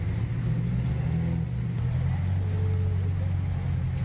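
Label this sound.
car engine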